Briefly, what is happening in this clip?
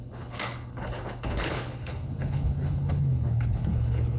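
Scattered clicks and knocks of footsteps and phone handling as someone walks through a house and out a door.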